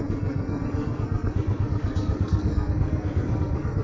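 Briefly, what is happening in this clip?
Royal Enfield Bullet's single-cylinder four-stroke engine running steadily with an even, rapid beat as the motorcycle rides along.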